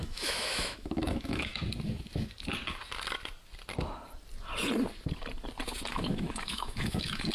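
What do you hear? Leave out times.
Close-miked eating of spicy beef bone marrow: wet chewing and mouth sounds, with a metal spoon scraping and clicking inside the split bone. A dense, unbroken run of short clicks and smacks.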